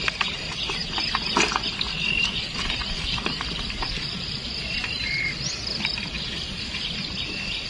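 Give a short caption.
Insects drone steadily, with short bird chirps scattered through it. Light clicks and rustles come from the mesh shrimp trap being handled and shaken out over a bucket.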